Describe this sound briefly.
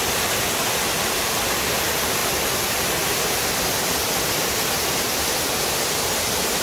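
Steady rush of fast-flowing mountain stream water.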